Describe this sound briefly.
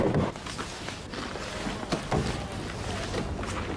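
A few faint, scattered crunches and clicks over low hiss.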